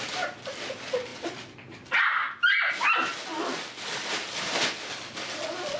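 Young Tibetan Terrier puppy whining, with two loud high-pitched yips about halfway through, over short scuffling noises.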